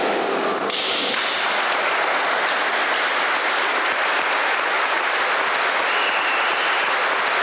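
Audience applauding, a dense steady clapping that starts about half a second in at the end of the nunchaku kata.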